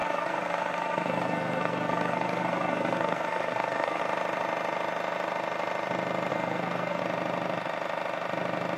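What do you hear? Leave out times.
Modified Miele toy washing machine running, its small electric motor giving a steady whine as it turns the water-filled drum.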